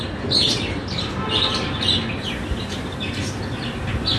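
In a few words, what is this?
bird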